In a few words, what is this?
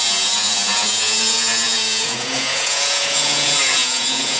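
angle grinder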